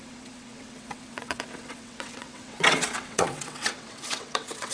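Clear plastic lure packaging being handled: light clicks and crinkles, with a louder plastic rustle about three seconds in as a spinnerbait goes back into its package. A faint steady hum runs underneath.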